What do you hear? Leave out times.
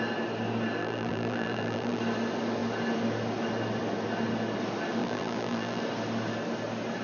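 RTD A-Line electric commuter train (Hyundai Rotem Silverliner V) standing at the platform, its onboard equipment humming steadily with several constant tones.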